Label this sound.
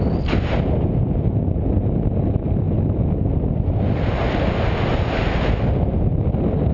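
wind noise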